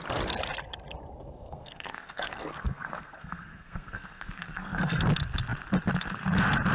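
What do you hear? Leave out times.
Falling waterfall water splashing directly onto the camera, heard close up as a noisy wash with many small droplet hits.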